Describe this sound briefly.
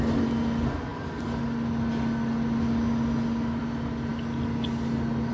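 Freightliner SD trash truck's diesel engine running at idle.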